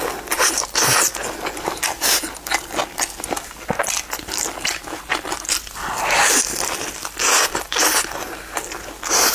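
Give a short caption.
Close-miked crunching bites and chewing of a crisp, sesame-topped stuffed flatbread: an irregular run of sharp, crackly crunches with softer chewing between them.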